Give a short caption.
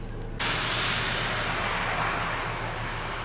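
Steady low hum of a vehicle idling.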